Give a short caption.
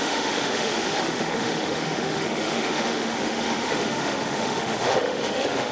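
Subaru car-engine conversion of a Zenair 701 light aircraft running at low power, heard from inside the cockpit as the plane rolls and taxis on a grass strip.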